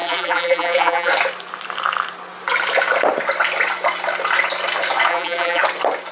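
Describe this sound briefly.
Fingers working water into crumbly shortcrust pastry mix in a bowl, a continuous rustling and squelching as the dough starts to clump.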